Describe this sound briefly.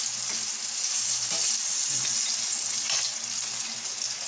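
Coated pork pieces sizzling in hot oil in a nonstick wok, with metal tongs clicking against the pan as the fried pieces are turned and lifted out.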